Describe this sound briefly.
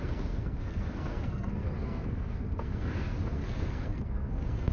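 Water washing against a kayak hull, with wind rumbling on the microphone.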